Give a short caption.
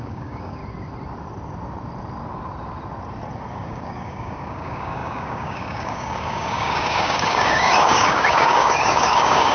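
Tamiya Holiday Buggy electric RC car driving on sand and gravel.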